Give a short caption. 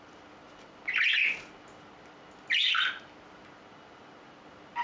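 Pet budgerigar chattering.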